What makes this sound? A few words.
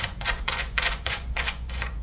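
screw fastening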